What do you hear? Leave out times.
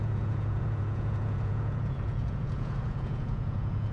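Semi truck's diesel engine running steadily, heard from inside the cab as the truck drives in gear through a 13-speed manual transmission.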